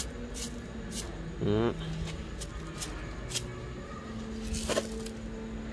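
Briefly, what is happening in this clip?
Granular snail-bait pellets rattling in a plastic bottle as they are shaken out onto garden soil: a scattered series of short, sharp little clicks.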